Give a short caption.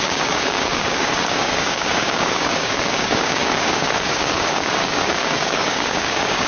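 Heavy rain falling steadily on a wet dirt road and leafy plants: a dense, even hiss of drops.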